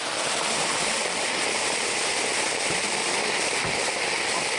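Waterfall rushing steadily, a loud unbroken roar of falling water, with a couple of dull low thumps about three seconds in.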